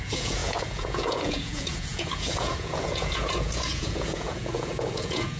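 Cotton cloth being pressed and rubbed over raw potato sticks in an aluminium bowl: irregular rustling and scraping, with light clicks as the sticks shift against each other and the metal.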